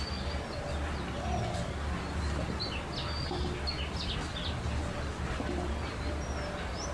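Small birds chirping in short, high calls scattered through, with a quick run of about five chirps a second near the end, over a steady low hum.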